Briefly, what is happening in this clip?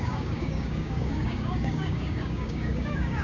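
Indistinct voices of people talking at some distance over a steady low rumble.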